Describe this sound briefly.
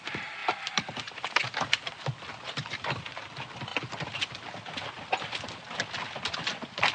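Hooves of several ridden horses walking, a dense irregular clip-clop of overlapping hoofbeats.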